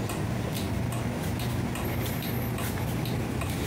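Turn-signal flasher relay on a Massimo MB 200 mini bike ticking faintly in a steady, even rhythm as the blinkers flash, a sign that the newly wired signals are working.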